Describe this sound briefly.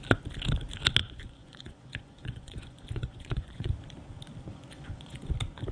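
French bulldog gnawing on a hard cow stick chew.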